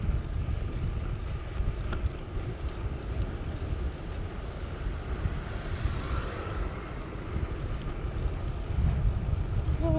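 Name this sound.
wind noise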